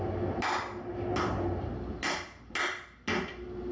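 Kitchen range hood switches clicking five times as the hood is tested, with the hood's fan humming steadily between clicks and cutting out briefly when it is switched off.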